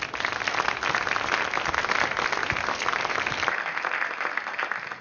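Audience applauding, a dense patter of many hands clapping that drops sharply about two-thirds of the way through and fades away.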